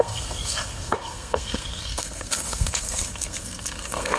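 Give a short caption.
A cleaver chopping goat meat on a wooden block.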